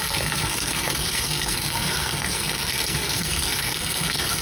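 Heavy rain falling in a steady hiss, with a stream of water pouring off a roof.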